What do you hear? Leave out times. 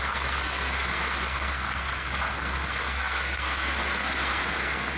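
Skis sliding over snow with a steady hiss, and wind rumbling on the microphone.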